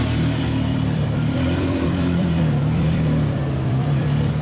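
Gemballa Mirage GT's V10 engine idling at low revs, its note stepping up slightly about two seconds in and easing back near the end.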